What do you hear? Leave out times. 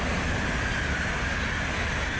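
Trains passing at speed, one after another.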